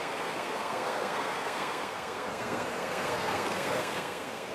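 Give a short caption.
Ocean surf.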